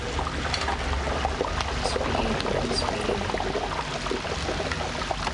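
Chicken pieces sizzling and bubbling in hot oil in a broast pressure fryer whose lid has just been opened, with a dense, steady crackle.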